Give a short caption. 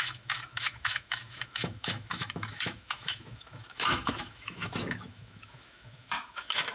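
Small clicks, taps and rattles of a screwdriver working the screw in the plastic terminal-box cover of a Grundfos central-heating pump, held in the hand.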